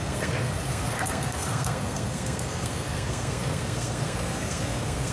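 Mallard ducks giving several short quacks in the first half, over steady background noise.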